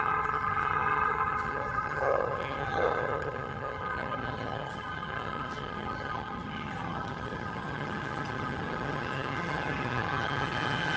Carrer de Mallorca, Barcelona, España - Lockdown: Ambient noise
Made from a building during lockdown. People talking, cars, birds, dogs.